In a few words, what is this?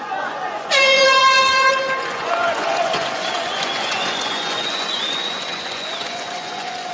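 air horn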